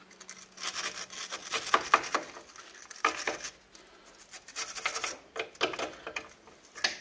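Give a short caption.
Wire brush scrubbing back and forth over rusty metal at the front hub and brake caliper, in bouts of fast scratchy strokes with short pauses.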